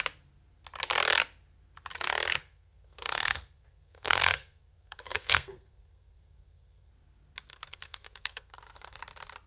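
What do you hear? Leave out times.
Typing on a Dark Project KD87A mechanical keyboard with lubed G3MS Sapphire linear switches.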